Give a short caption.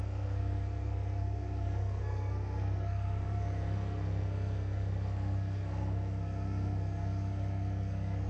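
An engine running steadily: a constant low hum with steady higher tones above it, unchanging in speed and level.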